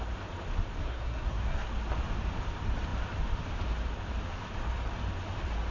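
Wind buffeting the microphone, a heavy uneven rumble, over a steady wash of open water and boat noise.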